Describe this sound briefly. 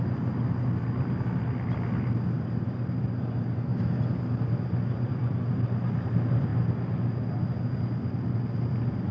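Low, steady drone of the Pelni passenger ship KM Kelud's engines running at the berth, ready for departure.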